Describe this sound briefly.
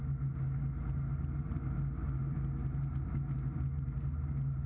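Fishing boat's engine running steadily underway.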